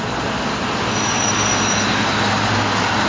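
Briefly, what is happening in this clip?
Busy city street traffic.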